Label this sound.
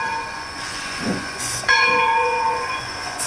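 locomotive bell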